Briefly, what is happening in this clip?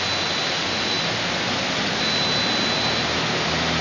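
Steady, even hiss of railway station platform ambience.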